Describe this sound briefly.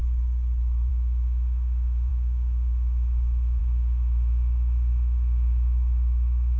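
Massey Ferguson tractor and its rotary cutter running as it mows the field.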